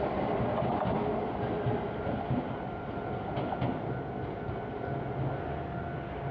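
Iyotetsu 610 series electric train running away after passing close by, its wheels clicking over rail joints a few times as the running noise fades. A faint steady high tone comes in about two and a half seconds in.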